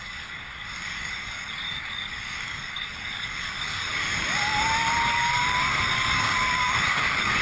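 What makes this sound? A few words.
wind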